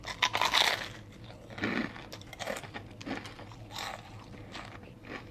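A bite into a Popeyes fried chicken thigh, the breaded crust crunching loudly about half a second in, followed by close-up chewing with smaller crunches every half second or so.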